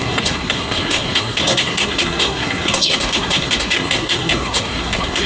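Black-crowned night heron chick calling: a run of short, high-pitched ticking calls, several a second, with one louder call falling in pitch about two and a half seconds in.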